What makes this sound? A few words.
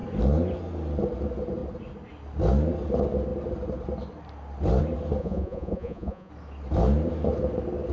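car exhaust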